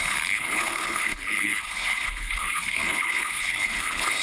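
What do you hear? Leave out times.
Motocross bike engine, heard close up from on board, revving hard and falling off again over and over as the rider accelerates, shifts and brakes around the dirt track, over a steady rushing noise.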